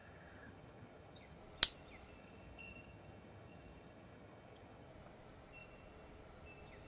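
A single sharp click about one and a half seconds in, from the opened iPod Nano 4th gen and its screen assembly being handled during disassembly. Faint, short high chirps come and go in the background.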